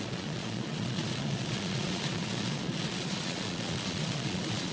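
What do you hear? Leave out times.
Heavy rain falling on a car's roof and windscreen, heard from inside the moving car, with a steady noise of tyres on the wet road and a low engine hum underneath.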